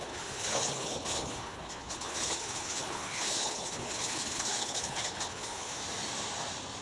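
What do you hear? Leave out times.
Container freight train rolling past, its wagons rumbling and clattering over the rails in a steady wash of noise.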